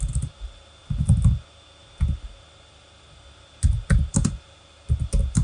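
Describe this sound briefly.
Typing on a computer keyboard: short runs of keystrokes.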